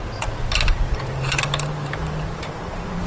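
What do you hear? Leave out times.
Scattered sharp clicks and taps at an irregular pace from hands working with tools and the mast's clamp hardware.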